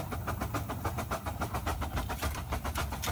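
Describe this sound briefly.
15-inch gauge steam locomotive working, heard from its cab: rapid, even exhaust beats over a steady low rumble.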